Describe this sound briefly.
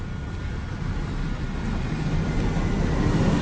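Engine noise of a passing vehicle, growing steadily louder as it approaches.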